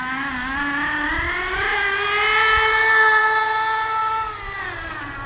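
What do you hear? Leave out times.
Small two-stroke engine of a homemade RC gas rail drag car revving up as the car accelerates away.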